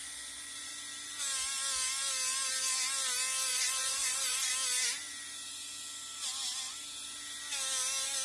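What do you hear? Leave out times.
Small handheld rotary tool running with a polishing disc pressed against a copper ball, its motor whine wavering in pitch under load, with a high hiss that drops out briefly several times when the disc comes off the metal. The disc is polishing away the black scale left by heating to bring out the red cuprous oxide beneath.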